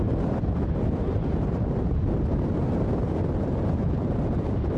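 Westland Sea King helicopter hovering low and moving slowly sideways: steady heavy rotor and twin Gnome turboshaft noise, with wind buffeting the microphone.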